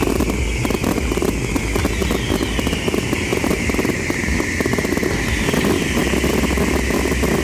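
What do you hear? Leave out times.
Display fireworks going off in a dense, continuous barrage of bangs and crackling with deep booms.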